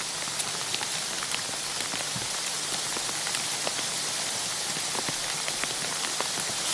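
Rain falling steadily, a soft even hiss with many scattered single drops ticking.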